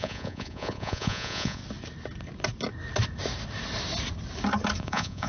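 A screwdriver tapping and scraping on corroded car body metal: scattered sharp clicks and clinks that come quicker near the end.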